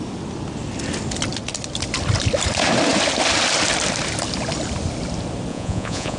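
A spaniel leaping off a stone ledge into a river: a run of sharp clicks and scuffs, then a loud splash about two and a half seconds in and a second or so of churning water as it swims off.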